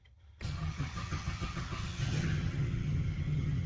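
Mazda Miata inline-four engine cold-starting: a short burst of cranking about half a second in, catching at once and settling into a steady fast cold idle. It starts fairly decently when cold.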